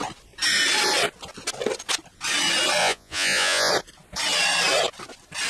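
Power drill driving screws into cedar gate rails, whining in short bursts of about half a second with brief pauses between them.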